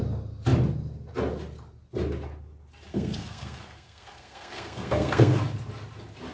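Footsteps climbing stone steps inside a cave chamber, heavy thuds about every three-quarters of a second that echo and fade in the enclosed space. In the second half they give way to a longer, rougher rustling and scraping as the climber pushes out through the leafy branch cover at the entrance.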